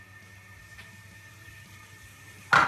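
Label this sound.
cutting board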